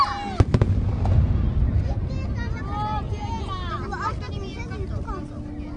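Aerial firework shell bursting with a sharp bang about half a second in, followed by a low rumble that fades over the next few seconds. Spectators' voices call out just before the bang and again a couple of seconds after it.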